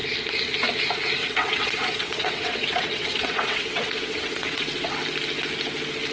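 Chopped green chillies and cumin seeds sizzling in hot oil in a nonstick frying pan, with a wooden spatula scraping and tapping against the pan as they are stirred.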